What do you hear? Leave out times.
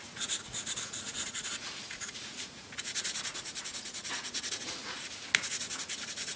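Pencil scratching on paper in faint, quick shading strokes.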